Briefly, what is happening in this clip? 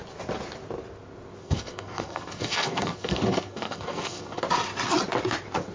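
Cardboard box and packaging being handled and opened: irregular rustling and scraping with scattered sharp clicks and knocks.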